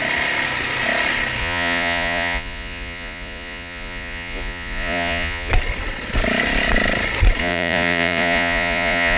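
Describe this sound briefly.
Yamaha WR450F dirt bike's single-cylinder four-stroke engine running as the bike is ridden, the revs rising and falling again and again.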